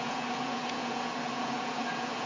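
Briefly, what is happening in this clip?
Traeger pellet smoker's draft fan running, a steady electric hum with a few faint clicks.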